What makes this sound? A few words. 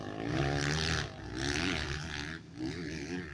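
dirt bike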